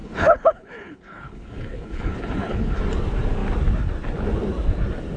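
Wind rushing over the microphone and knobby tyres rolling over the dirt trail as a mountain bike descends, a rumbling noise that builds after the first second and then holds steady. Two short high yelps come about half a second in.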